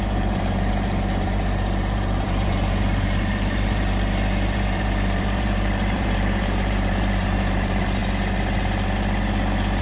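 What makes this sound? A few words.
tractor engine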